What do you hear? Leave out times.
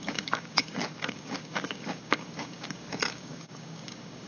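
Chewing of nama habutae mochi, a soft rice cake, topped with chopped walnuts: a steady run of small crunches as the nut pieces are bitten down.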